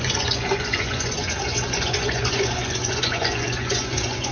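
Leach solution pouring steadily from a tube into the leach tank, a continuous splashing of liquid over a steady low hum.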